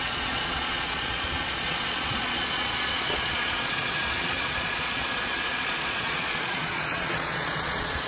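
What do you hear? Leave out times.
Steady hiss of cold gas venting from a liquid-oxygen rocket test stand's tank and plumbing.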